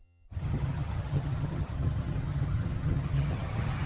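Wind buffeting the microphone over the steady rush of ocean surf on a beach. The sound cuts out completely for a moment just after the start, then comes back.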